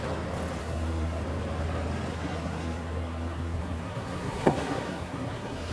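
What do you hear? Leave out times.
Steady street and car noise with a low engine rumble, broken by two sharp thuds of Mercedes-Benz sedan doors being shut.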